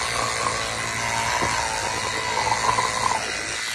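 Electric toothbrush buzzing steadily in the mouth while brushing the lower teeth, its tone wavering slightly as the head moves.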